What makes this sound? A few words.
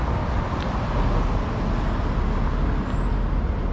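traffic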